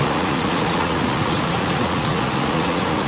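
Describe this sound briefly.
Steady rush of wind and rain around and on a potting shed, an even unbroken noise.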